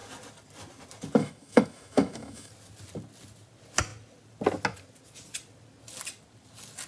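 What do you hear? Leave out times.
Clear plastic food film being unrolled, crinkled and pressed down by hand, and cut with scissors. It makes a string of sharp crackles and snips.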